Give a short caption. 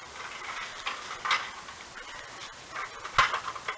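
Aluminium stepladder being handled and set down on grass.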